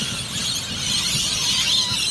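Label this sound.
train wheels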